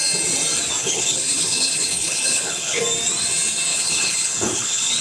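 Small toy helicopter's electric rotor motors whirring steadily as it hovers. A high whine dips and rises slowly every second or two. The battery is running low.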